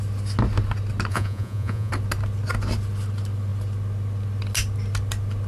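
Light metallic clicks and taps of a thin perforated metal shield being handled and clipped together, with one sharp click about four and a half seconds in.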